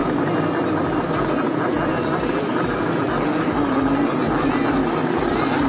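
Several Yamaha RX King two-stroke motorcycles running and revving together, a loud continuous engine sound whose pitch wavers as the throttles are worked.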